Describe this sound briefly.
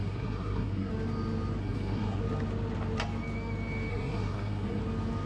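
John Deere 1010G forwarder's diesel engine running steadily.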